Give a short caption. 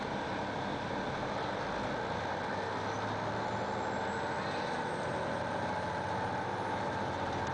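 Detroit Diesel Series 60 diesel engine of a 2002 Neoplan AN-460 articulated bus running steadily.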